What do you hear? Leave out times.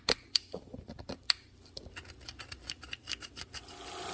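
A fine pointed pick scratching and clicking irregularly in the engraved lettering of a steel golf iron head, working old paint and grime out of the letters.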